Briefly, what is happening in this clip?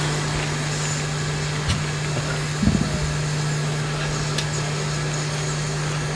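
Narrow-gauge steam locomotive 99 222 standing with steam up, smoking heavily: a steady low hum under an even hiss, with a few faint clicks.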